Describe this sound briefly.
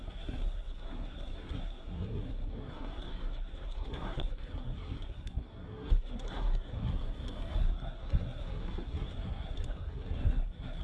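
Mountain bike riding fast down a dirt trail: wind buffeting the microphone and tyres rumbling over dirt and stones, with rattling knocks from the bike over bumps.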